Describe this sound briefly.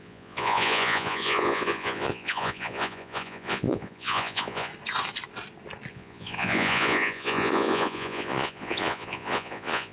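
Close-up eating sounds of a napa-cabbage-shaped ice cake being bitten and chewed: several bouts of crackly biting and chewing with short pauses between.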